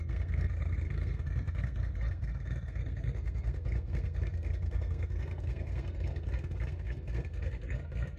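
An engine running loud and deep, its sound mostly a low rumble, with a steady rough texture and no clear change in pitch.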